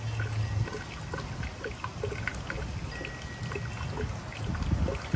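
Gasoline trickling slowly from a gas can through a funnel into the fuel tank of a Westinghouse iGen2200 inverter generator, a faint steady pour with scattered small drips and ticks.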